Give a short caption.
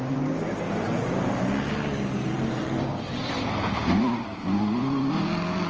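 Several autocross race car engines running at high revs, their pitches rising and falling over one another as they accelerate and shift.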